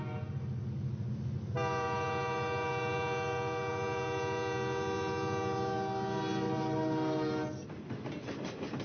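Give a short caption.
Locomotive air horn sounding a chord of several tones over the low rumble of the train, in the grade-crossing pattern.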